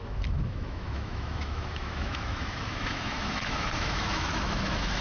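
Road traffic: a motor vehicle approaches and passes close by, its rushing noise building over the second half to a peak near the end, over a steady low rumble.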